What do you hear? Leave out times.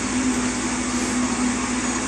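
Engine of an aquatic weed harvester running with a steady hum while it cuts lake weed.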